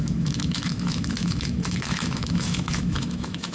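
Foil wrapper of a Pokémon Guardians Rising booster pack crinkling and tearing open in the hands, a dense run of small irregular crackles.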